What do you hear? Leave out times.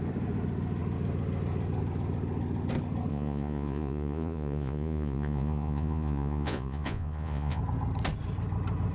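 A 1966 Corvette's 427 big-block V8 running through its side exhaust pipes while the car drives, the engine note rising and falling.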